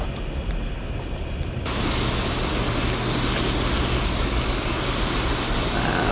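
Steady low rumble with a rushing noise, like wind buffeting the microphone over open water. The rushing turns louder and brighter about one and a half seconds in.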